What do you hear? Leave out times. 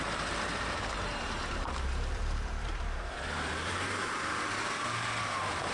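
BMW E30's engine running as the car drives out of the garage and across gravel, with the crunch of its tyres on the stones. The car has just been restarted after 18 months laid up.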